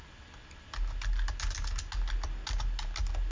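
Typing on a computer keyboard: a quick, uneven run of keystrokes that begins about half a second in and carries on nearly to the end.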